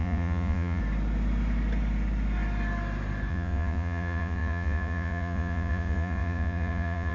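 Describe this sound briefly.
Compact tractor engine running steadily, with a steady whine over the low rumble.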